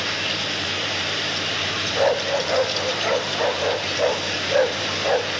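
A dog barking over and over, about two barks a second, starting about one and a half seconds in, over a steady low hum.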